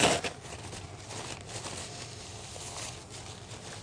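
Paper towel torn from a roll with a short rustle, then faint paper rubbing and rustling as ECG gel is wiped off the skin.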